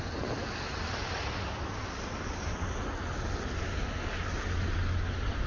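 Steady city street noise of passing traffic, with wind buffeting the microphone. A low engine hum comes up about four and a half seconds in.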